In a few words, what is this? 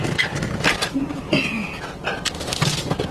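hand tools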